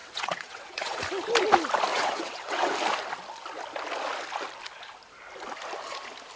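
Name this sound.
splashing water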